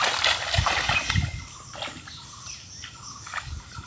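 Hands splashing and sloshing in shallow muddy water: a few splashes in the first second and a half, quieter after that, then another splash near the end.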